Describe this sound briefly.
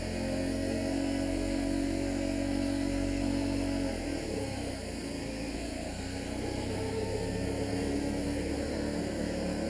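Class 33 diesel locomotive's Sulzer eight-cylinder engine, on a failed locomotive, running up with a rising whine and holding steady.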